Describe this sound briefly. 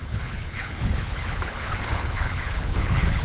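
Wind buffeting the microphone of a helmet-mounted GoPro while skiing downhill, a low rumble under the hiss of skis sliding over snow.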